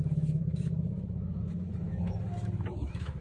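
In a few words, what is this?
motorcycle engine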